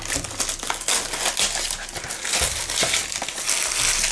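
Plastic wrapping crinkling and tearing as a trading-card blaster box is opened: an uneven run of small crackles and rustles.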